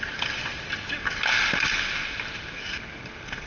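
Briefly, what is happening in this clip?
Inline roller hockey play near the goal: a few sharp clacks of sticks and puck.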